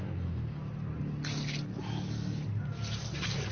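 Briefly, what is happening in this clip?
Imperial high-pressure washer's electric pump motor humming steadily.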